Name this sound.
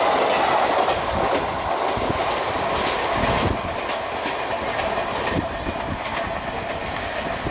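train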